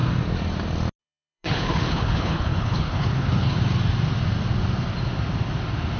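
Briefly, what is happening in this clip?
Street traffic: motorbike engines running past on a city road, a steady rumble.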